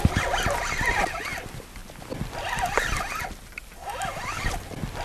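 Knocks and rubbing from handling a spinning rod and reel close to the microphone, with animal calls in short rising-and-falling chirps coming in three groups behind it.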